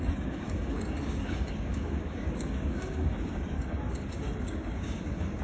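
Freight train of boxcars rolling past, a steady low rumble of wheels on the rails.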